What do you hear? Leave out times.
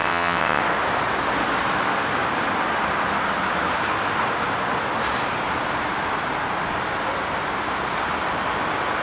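Steady noise of city traffic and vehicles.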